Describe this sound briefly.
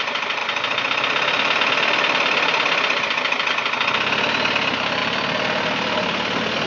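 Off-road 4x4's engine running steadily while the vehicle sits in deep mud.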